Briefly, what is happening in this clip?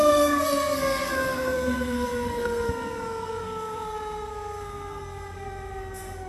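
Fire engine siren winding down: one long, slow fall in pitch that fades as it goes.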